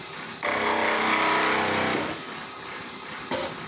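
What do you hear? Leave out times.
Table saw running with a sanding disc on its arbor, spinning freely most of the time.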